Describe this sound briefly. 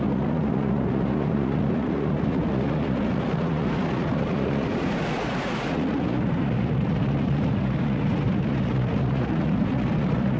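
Su-27K carrier fighter's twin jet engines running at full power for a ski-jump takeoff.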